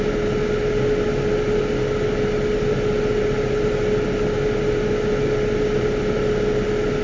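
Steady machine hum with one steady tone running through it, unchanging throughout.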